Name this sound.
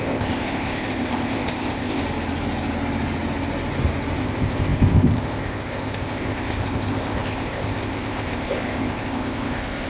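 hum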